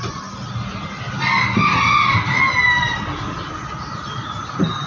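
A rooster crowing once, a single long call of about a second and a half beginning about one and a half seconds in.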